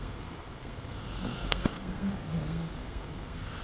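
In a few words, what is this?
dog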